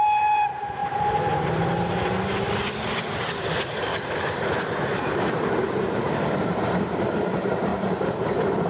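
FS 685 class steam locomotive sounding its whistle, a held tone that cuts off about half a second in. The locomotive then passes close by, with a steady loud rush of exhaust and the clatter of the train's wheels on the rails.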